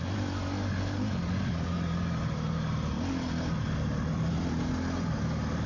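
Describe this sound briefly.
KTM enduro motorcycle's single-cylinder engine being ridden hard on a dirt trail, revving up and falling back again and again through the turns, heard from the rider's helmet camera.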